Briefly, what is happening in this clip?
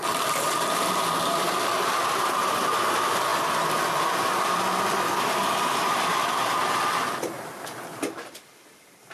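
Tri-ang OO-gauge model diesel locomotive running along the track hauling a brake van: a steady electric-motor whirr and whine with wheel and track rattle.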